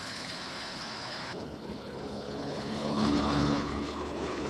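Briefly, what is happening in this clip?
Vintage cars driving past one after another, engines running.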